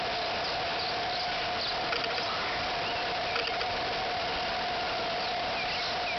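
Outdoor background: a steady hiss with a steady, even hum under it, faint high bird chirps, and two brief soft clicks about two and three and a half seconds in.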